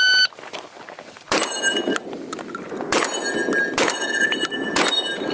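A shot timer beeps once, then a Beretta A300 Ultima Patrol 12-gauge semi-automatic shotgun fires five shots in quick succession. Each shot is followed by the ring of a hit steel target.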